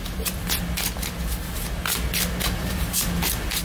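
A deck of tarot cards being shuffled by hand, a quick irregular run of soft card clicks and flutters.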